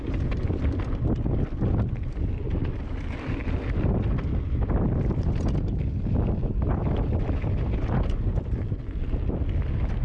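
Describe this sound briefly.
Wind buffeting the microphone as an electric mountain bike rolls along a dirt singletrack, with the rumble of the tyres and frequent short clicks and rattles from the bike going over bumps.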